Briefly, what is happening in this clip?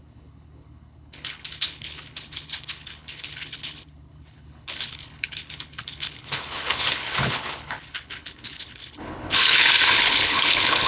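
Chicken thighs sizzling loudly as they sear in hot oil in an enamelled pot.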